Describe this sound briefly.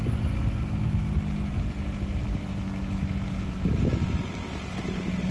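A small Volkswagen pickup's engine running at low speed as it slowly tows a light trailer.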